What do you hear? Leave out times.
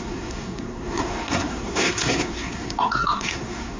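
A thin steel iSesamo opening tool prying along the seam of a Xiaomi Redmi 7A's plastic back cover. Irregular sharp clicks and snaps come as the cover's clips let go, with light scraping of the blade between them.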